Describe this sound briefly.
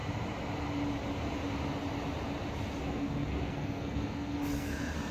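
A Karlsruhe Stadtbahn light-rail car running into an underground station and slowing to a stop, with rumbling wheel and track noise under a steady hum.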